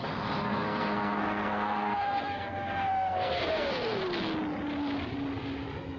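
Jet aircraft flying past: a loud rush of jet noise with an engine whine that falls steadily in pitch about halfway through as it goes by. The sound changes abruptly about two seconds in, like a cut to a new pass.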